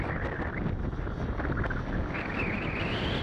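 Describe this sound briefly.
Heavy wind buffeting the microphone, with the distant whine of an electric SAB Goblin 770 Competition RC helicopter rising and falling in pitch as it flies.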